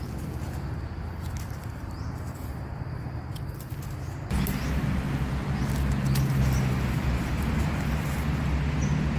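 A knife scraping soil off the stem bases of freshly picked mushrooms: faint small scrapes and clicks over a steady low rumble that gets louder about halfway through, with a few faint bird chirps.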